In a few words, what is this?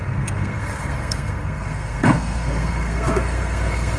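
hand tool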